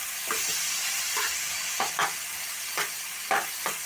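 Shredded cabbage and chopped tomato sizzling in oil in a frying pan, with a spatula scraping and knocking against the pan about seven times as the vegetables are stirred.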